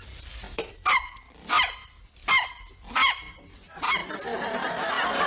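A dog barking four times in quick succession, about one bark every two-thirds of a second. From about three and a half seconds in, a studio audience laughs.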